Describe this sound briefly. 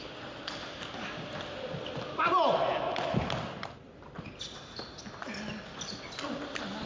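Table tennis rallies: the celluloid-type plastic ball clicks sharply off rubber bats and the table in quick, uneven strikes.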